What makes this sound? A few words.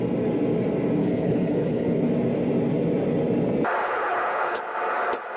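hammer on anvil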